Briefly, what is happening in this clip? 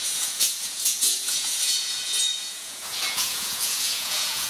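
Packaging line running with an HM 4000S servo cross-web labeller: a steady hiss of air with irregular clicks and clatter from the moving machinery, and short high tones now and then.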